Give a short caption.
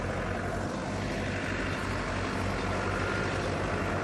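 A steady engine drone from nearby machinery.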